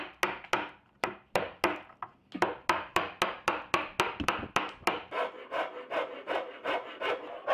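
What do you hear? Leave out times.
Chainsaw running as it cuts through lime wood.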